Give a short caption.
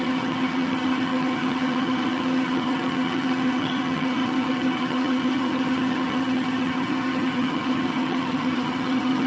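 Frigidaire electric stand mixer running steadily at a constant speed, beating batter in its stainless steel bowl. A level motor whine with a strong low hum.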